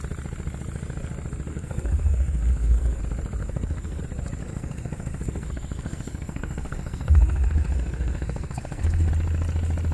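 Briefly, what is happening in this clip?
Wind buffeting the microphone.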